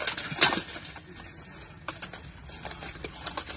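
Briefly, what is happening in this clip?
Armoured sword fighting.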